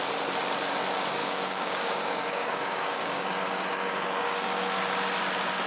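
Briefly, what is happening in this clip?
Engine-driven high-pressure cleaner running steadily with a loud hiss of water jetting from a surface cleaner onto concrete.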